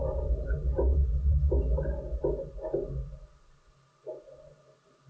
Concrete Structure, Council Bluff Dam, Missouri, USA - Concrete Structure
Concrete structure fitted with metal doors on the non-reservoir side of the dam. Contact mic attached to metal tube on door surrounding padlock.
Missouri, United States of America